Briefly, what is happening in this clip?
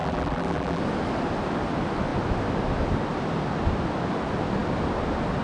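Steady rush of wind buffeting the microphone over the flow of the river.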